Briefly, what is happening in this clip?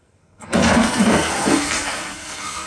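iRobot Roomba s9+ robot vacuum starting up and pulling away from its dock.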